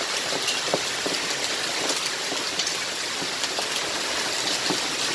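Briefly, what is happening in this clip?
Hailstorm with heavy rain: a steady hiss of falling rain with many sharp ticks of hailstones striking.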